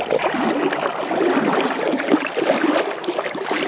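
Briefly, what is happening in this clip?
Legs wading through shallow river water.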